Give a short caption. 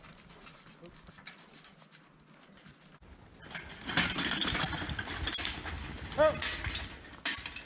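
Draft horse team in harness pulling a wheeled logging forecart through snowy brush: irregular clinks and knocks of harness and cart, with twigs and brush crackling.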